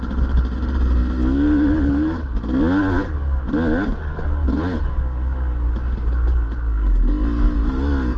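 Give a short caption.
Dirt bike engine revving up and down again and again as it is ridden hard over a rough enduro trail, with scattered clattering knocks.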